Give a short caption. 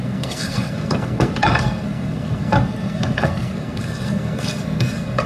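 Wooden spoon scraping and stirring a spice mix around a nonstick wok as the spices roast in a little oil, in many short scrapes and knocks.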